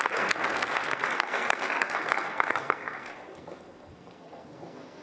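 Audience applauding, then dying away about two and a half seconds in.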